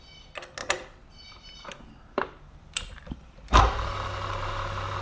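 Metal clicks and two brief ringing tones as a half-inch jobber drill is fitted into the drilling machine's chuck. About three and a half seconds in, the machine's spindle motor starts with a loud jolt and runs on with a steady hum, set at 210 RPM for drilling steel.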